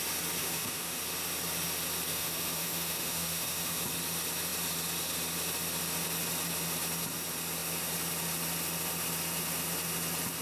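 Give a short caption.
CNC mill spindle running steadily as a tiny end mill cuts a latch profile into brass plate, over a steady hiss of compressed air from the coolant nozzle.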